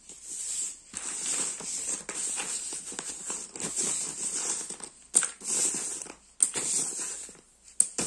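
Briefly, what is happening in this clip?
Loose cardboard jigsaw puzzle pieces being swept by hand across a paper-covered surface and into the puzzle box: a clattering, scraping rustle that comes in bursts with short pauses between.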